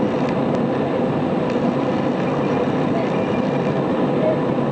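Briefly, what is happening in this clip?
Airbus A320 cabin noise while taxiing: the jet engines running at low thrust and the cabin air system make a steady, even rush with a faint steady hum.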